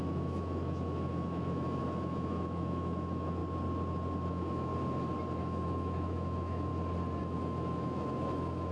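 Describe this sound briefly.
Cabin noise of an Embraer EMB 120 Brasilia twin turboprop on approach, heard from a seat beside the wing: a loud, steady propeller and engine drone.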